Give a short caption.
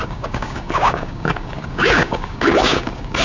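A stiff batten being pushed down through the fabric sleeve of a canvas bag door, rasping against the canvas.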